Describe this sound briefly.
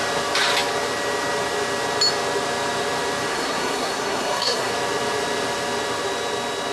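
Steady whirring drone of a running motor or fan, like shop equipment, with a few light clicks and knocks scattered through it.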